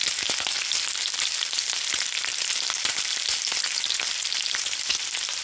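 Food frying in hot oil: a steady sizzle with scattered pops and crackles.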